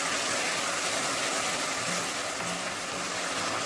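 Sauce sizzling in a hot wok of onion and capsicum pieces as a spatula stirs it: a steady hiss, loudest in the first second and easing slightly after.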